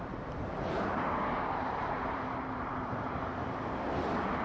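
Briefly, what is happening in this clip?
Road traffic passing on a dual carriageway, heavy lorries and cars going by one after another.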